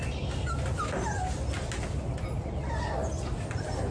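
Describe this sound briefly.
American Bully puppies whimpering and yipping off to the side, a few short high whines scattered through.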